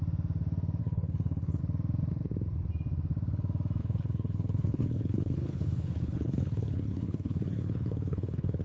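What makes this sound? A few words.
motorcycle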